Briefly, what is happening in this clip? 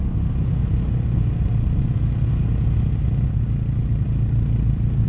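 ATV engine running steadily while being ridden: a continuous low rumble with no marked rise or fall in revs.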